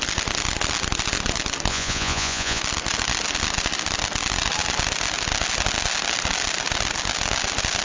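Brothers Buzz Saw Fountain firework going off: a steady hiss of its spark jet under a dense, rapid crackling and popping from the stars bursting above it.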